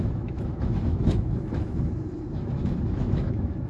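A steady low rumble of vehicle-like background noise, with a few faint clicks.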